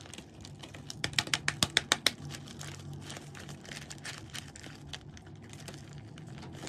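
Thin clear plastic orchid pot crinkling and clicking as it is squeezed and flexed by hand to loosen a root ball stuck to its walls. A quick run of sharp clicks comes between about one and two and a half seconds in, then sparser ones.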